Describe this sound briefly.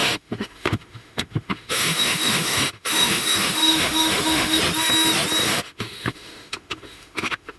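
Cordless drill with a countersink bit cutting into laminated plywood: a steady motor whine with rasping cutting noise, run in a string of short bursts with brief stops between holes. Before the drilling starts there is a quiet stretch with a single click.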